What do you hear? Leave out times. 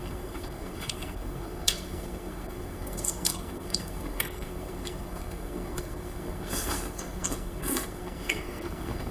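A person chewing king crab leg meat close to the microphone, faint, with scattered short mouth clicks and smacks.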